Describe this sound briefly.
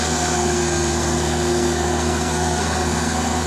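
Caterpillar E120B excavator's diesel engine running steadily while it digs and loads soil into a dump truck.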